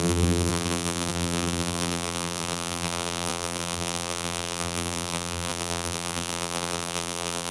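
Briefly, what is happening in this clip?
Steady heavy rain.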